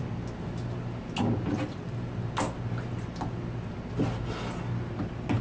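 Chinese cleaver chopping raw boneless chicken breast into chunks on a plastic cutting board: four sharp knocks of the blade on the board, a second or so apart, the second the loudest, over a low steady hum.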